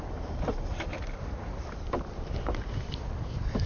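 Manual soft top of a 2013 Corvette convertible being folded by hand: five or so scattered light clicks and knocks from the top's frame and fittings over a steady low rumble.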